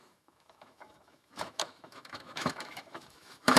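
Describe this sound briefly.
Irregular plastic clicks, knocks and rustling as an electric radiator cooling fan and its plastic shroud are unclipped and worked up out of the engine bay.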